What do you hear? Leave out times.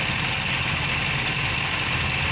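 Steady machine hum: a motor or engine running continuously at an even level.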